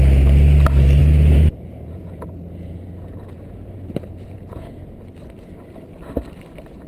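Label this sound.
wind noise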